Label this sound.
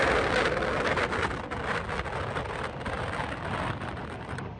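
wind and rain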